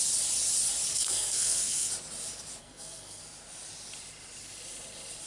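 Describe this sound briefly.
Fingers rubbing firmly over the back of a sheet of card laid on an inked background stamp, a continuous dry swishing of skin on paper that presses the card onto the stamp to pick up the ink.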